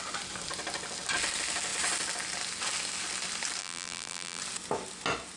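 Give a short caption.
Eggs and onions sizzling in hot oil in a cast-iron skillet, a steady hiss, with repeated sharp clicks and scrapes of a metal spatula against the pan as the eggs are turned and lifted.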